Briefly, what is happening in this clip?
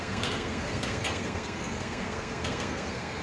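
A bus engine running and road noise heard from inside the cab while the bus travels a winding hill road, with light rattles of loose fittings.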